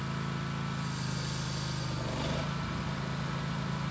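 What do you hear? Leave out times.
Kawasaki engine on a DR brush cutter running steadily on its newly replaced carburetor.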